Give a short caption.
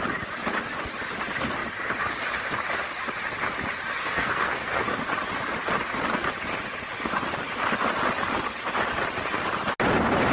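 Wind buffeting the microphone over the running noise of LHB passenger coaches moving at speed, heard from an open coach door.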